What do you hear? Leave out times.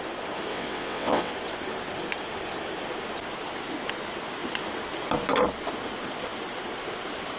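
Steady rush of a river under a run of irregular knocks and clinks.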